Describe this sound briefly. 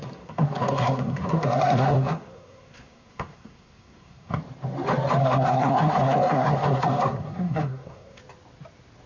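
Computerized sewing machine sewing a long basting stitch along a skirt side seam in four runs.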